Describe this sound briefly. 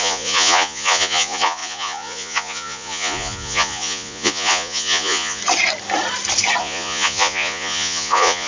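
Hands squeezing and crumbling damp sand-cement clumps over a plastic tub of water. The sound is irregular gritty crunching and crackling, with sharp clicks as crumbs drop into the water.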